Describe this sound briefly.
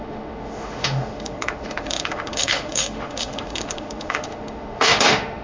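Light metal clinks of a half-inch wrench on the shift lever's bolt on a Harley Dyna's mid controls as the bolt is worked loose.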